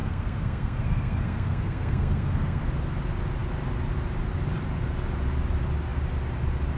Quai Joseph Gillet, Lyon, France - Arres de péniches
Quai de Saône à Lyon 4e, près du Pont Schuman, des amarres dune péniche à quoi gémissent.